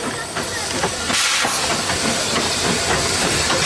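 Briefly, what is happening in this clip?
Small narrow-gauge steam tank locomotive moving off slowly: a steady steam hiss.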